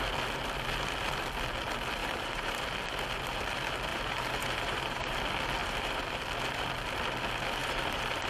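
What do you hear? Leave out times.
Car driving at about 30 mph on a wet road, heard from inside the cabin: a steady hiss of tyres on the wet road over the engine's low hum.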